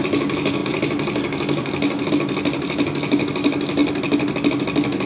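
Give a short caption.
Small two-piston Stirling engine running with its propeller spinning, its mechanism ticking in a fast, even rhythm over a steady hum, still turning on the heat left after the flame was blown out.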